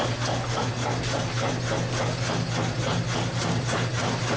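A machine running with a steady low hum and a fast, regular clatter of about five knocks a second.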